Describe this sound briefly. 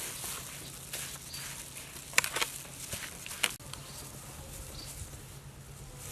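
Insects buzzing.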